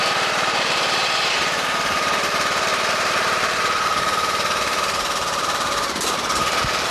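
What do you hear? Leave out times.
Craftsman riding lawn tractor engine running loud and steady as the tractor creeps forward under its own drive.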